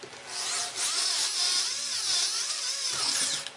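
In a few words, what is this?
power drill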